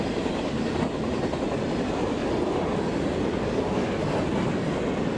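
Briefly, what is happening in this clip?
Empty Herzog ballast hopper train passing close at high speed: a steady, loud rush and clatter of steel wheels on the rails and rattling empty cars, beginning just as the two diesel locomotives go by.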